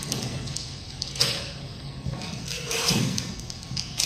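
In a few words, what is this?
thud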